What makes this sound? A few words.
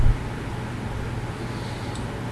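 computer mouse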